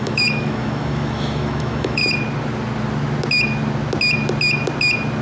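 Avery Weigh-Tronix ZK830 scale indicator's keypad beeping once at each button press: seven short high beeps, each with a soft key click, coming closer together toward the end. The presses are changing the span calibration weight on the display.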